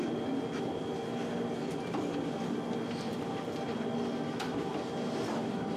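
Hall room noise while people walk up to the front: a steady low hum with a faint murmur of voices, a few light knocks and shuffles of movement, and a thin steady high tone.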